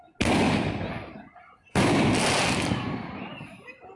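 Two aerial firework shells bursting about a second and a half apart, each a sudden loud bang that trails off over a second or more; the second bang is slightly the louder.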